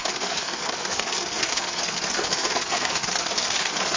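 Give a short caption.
Hail pelting down: a steady, dense clatter of hailstones striking the ground, roof and siding.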